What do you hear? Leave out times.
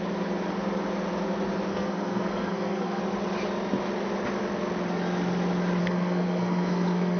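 Steady low electrical hum of a running appliance motor.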